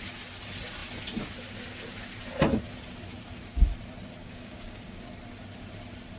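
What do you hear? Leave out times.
Potatoes frying in a non-stick pan, a steady sizzle with a few clicks of a spatula against the pan.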